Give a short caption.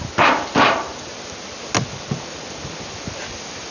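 A beehive being opened by hand.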